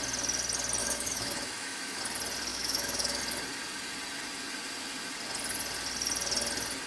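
Milling machine spindle running with an end mill taking light pecking cuts into a conrod blank, to a set depth: three cuts, each a second or two long, heard as a high-pitched cutting squeal over the steady spindle hum.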